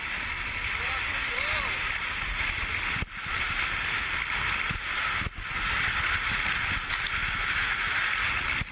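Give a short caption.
Snow shovel sliding fast down a snow run: a steady rush of wind on the microphone and the blade scraping over the snow.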